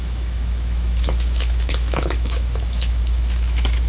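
Small clicks and rustles of a cardboard medal case and taped-on medals being handled, over a steady low hum.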